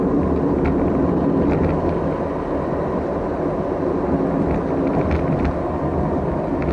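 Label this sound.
car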